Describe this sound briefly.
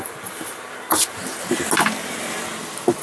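Large tailor's shears snipping through shirt fabric along chalk lines.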